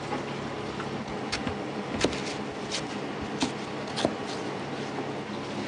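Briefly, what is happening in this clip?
Restaurant kitchen clatter with scattered light knocks.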